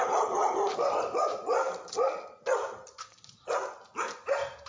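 Dog barking repeatedly: a quick run of barks, then single barks about every half second.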